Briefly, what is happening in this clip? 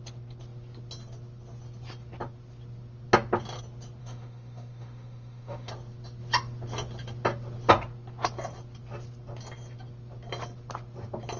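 Irregular metallic clinks and knocks of hand tools working on an aluminum cylinder head on a steel table, with a couple of louder clanks, over a steady low hum.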